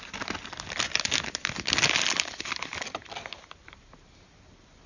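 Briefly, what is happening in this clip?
Plastic packaging crinkling as it is handled, a small clear zip bag of spare swooshes among it.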